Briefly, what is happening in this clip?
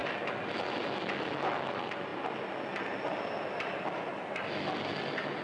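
Busy railway station din: a steady mix of clatter and knocks with indistinct crowd voices.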